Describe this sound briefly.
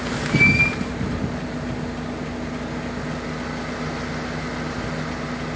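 Car engine idling steadily while stopped, a low even hum.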